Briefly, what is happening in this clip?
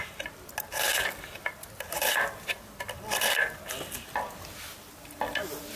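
Fedeca folding cooking knife slicing through a raw onion and onto a wooden cutting board.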